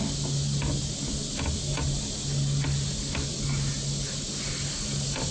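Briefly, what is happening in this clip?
A brush working wood stain over wooden deck boards, giving scattered light clicks and taps at an irregular pace, over a steady low hum and a steady insect drone.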